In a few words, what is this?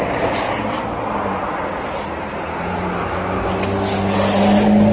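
car engine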